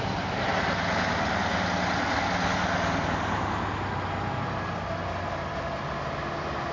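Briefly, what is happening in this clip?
Heavy trucks' diesel engines running as the trucks drive past one after another, the sound swelling and easing with each pass.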